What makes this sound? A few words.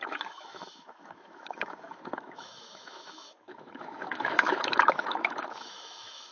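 scuba bubbles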